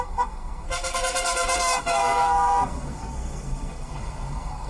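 Car horns honking in traffic: a few short toots, then one long blast of about two seconds, over low engine and road noise. A sudden loud noise starts right at the end.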